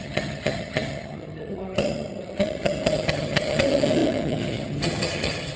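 Men's voices over a string of sharp clicks and knocks, several a second at times, during airsoft play.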